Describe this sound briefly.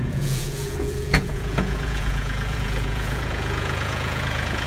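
Kioti 5310 compact tractor's diesel engine running.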